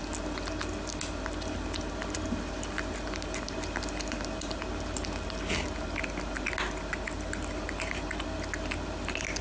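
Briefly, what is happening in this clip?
A tabby cat eating close up: irregular crunches and wet chewing as it works through dry kibble mixed with wet food.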